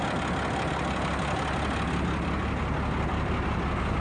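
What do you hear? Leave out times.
Truck's diesel engine idling steadily, heard up close in the open engine bay.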